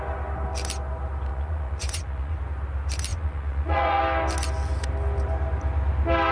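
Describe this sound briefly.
A diesel freight locomotive's air horn sounds the grade-crossing pattern: two long blasts, a short one, and a final long one. Under it is the locomotive's steady low engine rumble.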